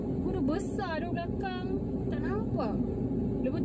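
A woman talking inside a car cabin, over the car's steady low engine and road rumble.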